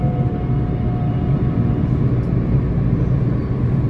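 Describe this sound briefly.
Taipei Metro C321 train's GTO-VVVF inverter and traction motors whining over the steady rumble of the car, heard from inside.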